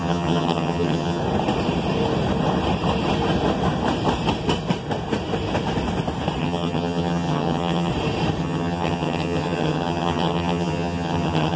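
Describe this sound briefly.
Covered hopper cars of a freight grain train rolling past, with the steady noise of steel wheels on rail.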